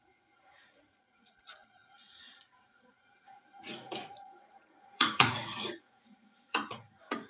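A metal ladle stirs a thick dal and potato curry in an aluminium pressure cooker. It scrapes and knocks against the pot a few times, and the loudest scrape comes a little past halfway.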